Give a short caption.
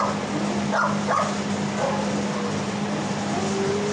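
Dogs barking in a shelter kennel block.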